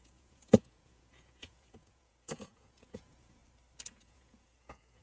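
Scattered light clicks and taps from a gloved hand working on an opened MacBook Pro at its hinge and display cables, with one sharper knock about half a second in.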